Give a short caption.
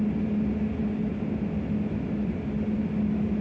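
Steady running hum inside a moving Class 345 electric train carriage, with a constant low tone under the rolling noise.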